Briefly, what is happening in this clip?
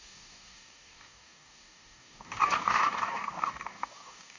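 A scuba diver breathing out through the regulator, heard underwater as bubbling gurgles.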